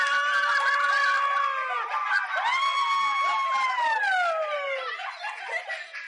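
Girls screaming in celebration: two long high-pitched screams, the second sliding down in pitch, breaking into laughter near the end.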